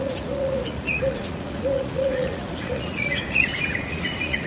Oases SN
Atmo in Al Ain oases. very quiet atmosphre with birds and pigeon, UAE
pigeons, ambient, Al, morning, quiet, birds, Ain, Atmo, field-recording, atmosphre, UAE, oases